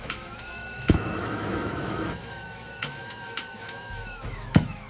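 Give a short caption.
Electric ducted fan of a homemade electric/butane jet engine spinning up with a rising whine, running at an unsteady, wavering speed set by hand on a potentiometer.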